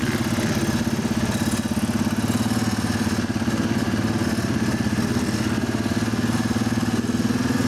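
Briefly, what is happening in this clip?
Small off-road engine running at low, steady revs, the drone holding even in pitch and level.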